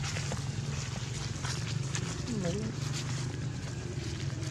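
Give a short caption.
Light crackling of dry leaf litter under a walking macaque, over a steady low hum.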